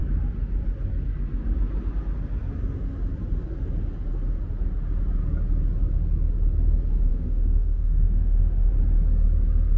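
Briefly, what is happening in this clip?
Street traffic: a steady low rumble of passing vehicles.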